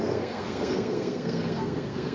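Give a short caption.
Mercedes C63 AMG's 6.2-litre V8 exhaust, loud, accelerating in bursts.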